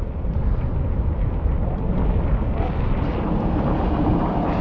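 Wind buffeting the microphone during a scooter ride: a rough, steady rumble with no clear engine note, growing brighter and stronger about halfway through.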